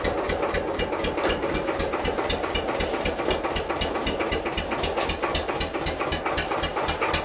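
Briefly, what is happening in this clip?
Hanomag R16 tractor's diesel engine running steadily, an even rapid beat of firing strokes.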